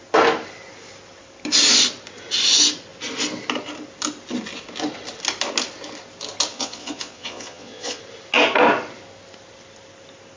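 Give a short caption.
Hands handling and working at a disassembled smartphone's display frame on a tabletop: scattered clicks, taps and scrapes of small parts.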